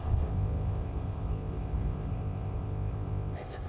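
Steady low rumble of road and engine noise inside the cabin of a car driving at highway speed.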